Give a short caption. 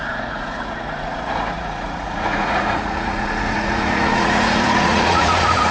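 Sodi RT8 rental kart engines on track, their pitch rising and falling as the karts accelerate and brake through the corners.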